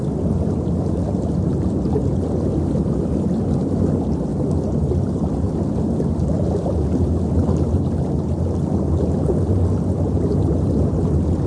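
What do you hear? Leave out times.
Underwater ambient noise picked up by a camera in its housing: a steady, low rush of noise with no distinct events.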